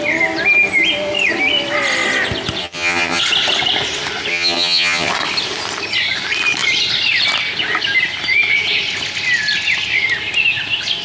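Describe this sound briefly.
Several birds singing and calling, a steady stream of chirps and warbles.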